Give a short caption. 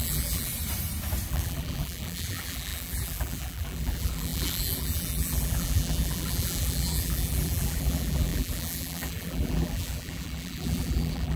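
Freight cars of a Norfolk Southern mixed freight train rolling past: a steady low rumble of steel wheels on rail, with high-pitched wheel squeal that comes and goes.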